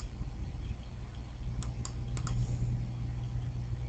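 Computer mouse clicking: a few short, sharp clicks, mostly in pairs, with one pair near the start and several more around one and a half seconds in, over a steady low hum.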